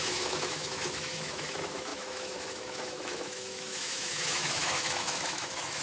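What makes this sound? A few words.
vacuum cleaner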